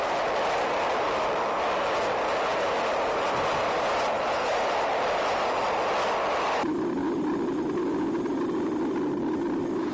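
Gas-fired Devil Forge melting furnace running at full heat, its burner making a steady rushing roar while brass melts in the crucible. About six and a half seconds in, the sound turns deeper and duller.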